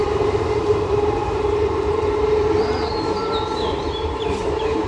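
Electric multiple-unit local train running away down the line: a steady humming tone over a low rumble, slowly growing fainter. Short falling bird chirps in the second half.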